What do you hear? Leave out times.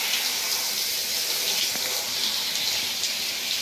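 Handheld shower head spraying water onto a Labrador retriever's head and coat in a bathtub: a steady hiss of running water.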